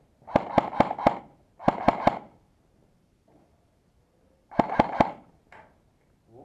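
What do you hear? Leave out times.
Airsoft rifle firing three short bursts of three or four shots each.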